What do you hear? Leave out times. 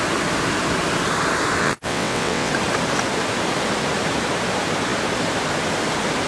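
Steady rushing of water.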